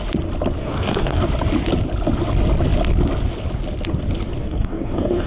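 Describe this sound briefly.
Wind buffeting the microphone of a camera mounted low on a kayak's bow, with a steady rumble, while choppy waves slap and splash against the bow. Spray and waves strike the camera as many short, sharp splashes.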